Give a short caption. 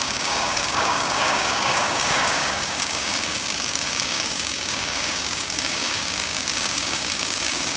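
Robotic laser welding cell at work: a steady hiss with a mechanical whirr as the laser welds and the positioner turns the part.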